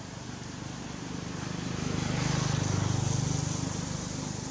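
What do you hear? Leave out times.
Motor vehicle passing by.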